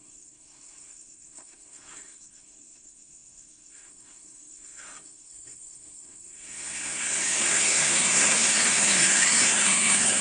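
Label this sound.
blowtorch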